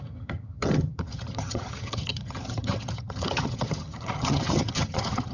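Scissors cutting the cellophane shrink-wrap on a cardboard box, with one sharp click about half a second in, then the thin plastic wrap crinkling and tearing as it is pulled off.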